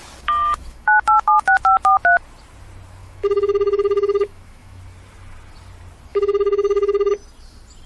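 A telephone call being placed: a short beep, then eight quick keypad tones as a number is dialled, then the ringback tone ringing twice, one-second rings about three seconds apart, while the line rings at the other end.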